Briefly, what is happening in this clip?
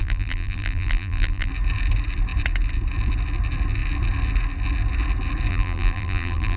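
Wind buffeting and rumbling on a bike-mounted action camera's microphone as a track bike rides at race speed, steady throughout, with scattered sharp clicks.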